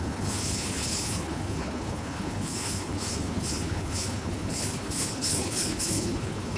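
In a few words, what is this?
pen writing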